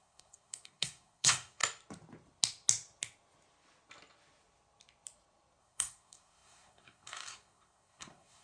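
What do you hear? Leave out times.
K'nex plastic rods and connectors clicking and snapping together as they are fitted by hand.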